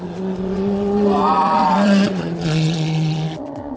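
Supercar engines running at low, steady revs as the cars roll slowly down the pit lane. The engine note steps down to a lower pitch about two and a half seconds in.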